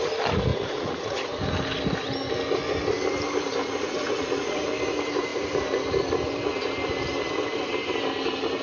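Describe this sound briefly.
Hidromek H4 500 Metalhobi RC excavator's hydraulic pump and motor whining steadily while it digs gravel in a shallow stream, the pitch shifting slightly as the arm moves.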